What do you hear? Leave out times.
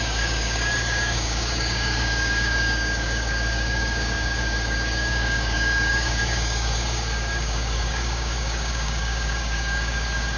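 A 317 kW LS3 6.2-litre V8 idling steadily, still cold from a cold start. A steady high-pitched whine runs along with the idle.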